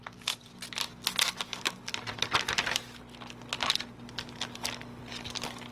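Scissors snipping open a plastic food pouch, then plastic packaging crinkling and rustling in uneven bursts of small crackles as wrapped fish packs are pulled out and unwrapped. A faint steady hum runs underneath.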